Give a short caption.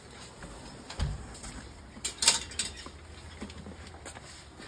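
Footsteps and handling noise from people walking while carrying a bundled blanket.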